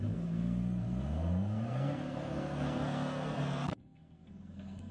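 Toyota Hilux 4WD's engine revving hard under load as it drives through a mud hole, its pitch climbing twice. The sound cuts off abruptly about four seconds in, leaving a much quieter stretch.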